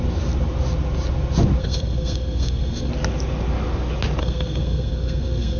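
Paintbrush strokes on paper as a glaze is brushed on: faint soft swishes, with one sharp click a little past the middle. A faint steady hum lies underneath.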